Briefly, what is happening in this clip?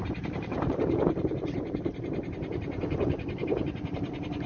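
Motor of a small fishing boat at sea running steadily.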